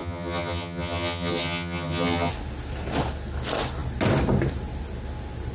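Footsteps crunching on gravel, irregular, with the loudest crunch about three and a half seconds in, over a low steady hum.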